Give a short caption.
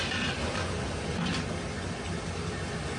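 Steady low rumble from the cook-stall surroundings, with a metal ladle scraping and knocking against a large pot of biryani masala.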